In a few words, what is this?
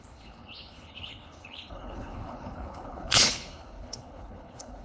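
air rifle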